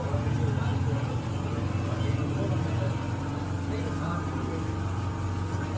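A steady low mechanical hum, with indistinct voices faintly over it.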